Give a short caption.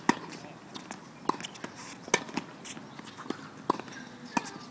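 Tennis rally.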